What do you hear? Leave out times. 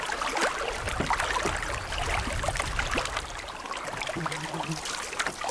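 Lake water lapping and splashing, a continuous crackly wash of many small irregular splashes.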